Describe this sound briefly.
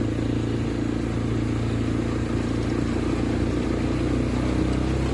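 Quad bike (ATV) engine running steadily while the bike is ridden along, with a constant rushing noise over it.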